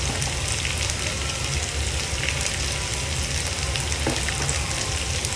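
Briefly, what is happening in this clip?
Sliced pork belly, onion and carrot sizzling steadily in a nonstick frying pan as they are stir-fried.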